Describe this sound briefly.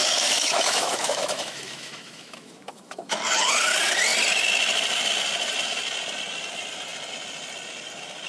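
Radio-controlled car's motor whining at high speed in repeated runs past and away, each swelling and fading.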